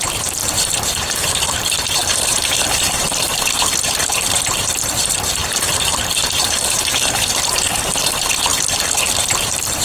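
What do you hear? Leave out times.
Light rain falling into a shallow puddle: a steady patter of many small drops splashing into water.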